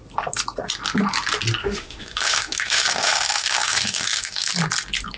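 Plastic fortune-cookie wrapper crinkling as it is handled and opened by hand. A few scattered small clicks come first, then steady close crackling from about two seconds in.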